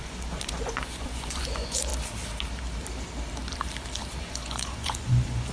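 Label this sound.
dog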